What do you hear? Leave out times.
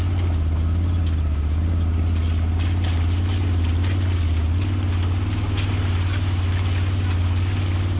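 Can-Am Maverick side-by-side's engine running at a steady low drone while driving slowly along a rough, wet dirt trail, heard from on board, with faint knocks and rattles over the rocky ground.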